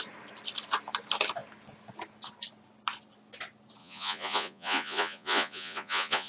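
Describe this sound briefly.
Thin paper being handled and crinkled: a series of short crackles and rustles.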